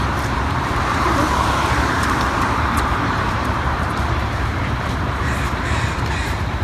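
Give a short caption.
Steady city street noise: traffic on the road below, with a low, fluctuating wind rumble on the microphone.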